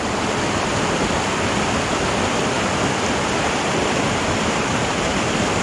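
Small mountain stream cascading over boulders into a pool: a steady rush of falling water.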